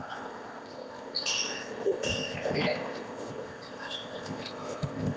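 A handball bouncing on the sports-hall floor, with two distinct thuds a little past the middle. Faint squeaks and distant voices echo in the large hall.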